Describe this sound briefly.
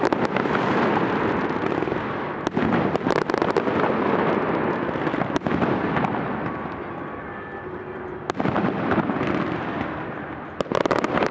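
Festive fireworks salute: a continuous barrage of bursting shells and crackle, with many sharp bangs standing out.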